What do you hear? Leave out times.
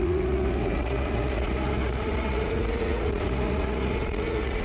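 F2 racing sidecar's engine heard onboard at speed, with wind rush over the microphone.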